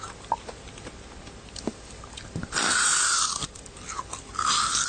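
Biting and chewing a frozen ice cream bar close to the microphone: two loud, crunchy bites of about a second each, one about three seconds in and one near the end, with small clicks between.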